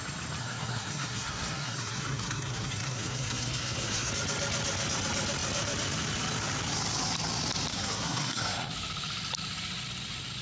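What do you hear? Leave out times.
A motor running steadily with a low hum, under a broad background hiss.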